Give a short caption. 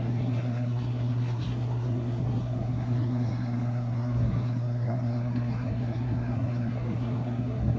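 Reef aquarium running: a steady low pump hum with water trickling and pouring through the tank's circulation.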